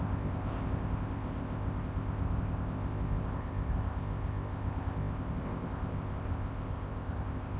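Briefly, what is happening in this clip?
Fire boat's engines running under power with a steady low hum that swells and eases slightly, over a steady rush of noise.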